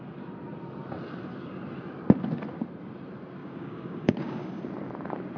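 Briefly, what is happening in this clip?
Aerial firework shells bursting.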